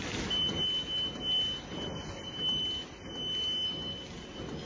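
Center-sealing bag making machine running, film feeding through its sealing and roller sections with a steady mechanical noise. A steady high-pitched beep-like tone sounds over it from about half a second in, lasting about three and a half seconds.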